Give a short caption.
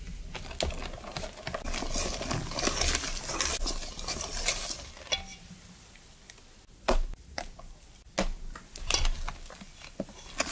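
A silicone spatula folding meringue into egg-yolk cake batter in a stainless steel bowl.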